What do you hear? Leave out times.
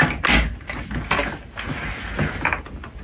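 Hard plastic clicks and knocks from a Dyson Big Ball Allergy 2 canister vacuum, switched off, as its clear dust bin is unlatched by its button and lifted off the body.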